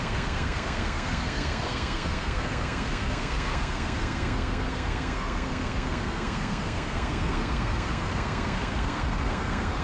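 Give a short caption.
Steady outdoor ambience: wind rumbling on the microphone, with surf and road traffic beneath and faint voices.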